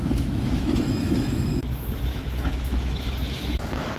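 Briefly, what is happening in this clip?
71-623 low-floor trams running past on street track, a steady rolling rumble.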